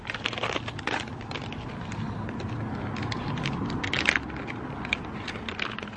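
Packaging crinkled and handled in the hands: a run of sharp crackles, loudest about four seconds in.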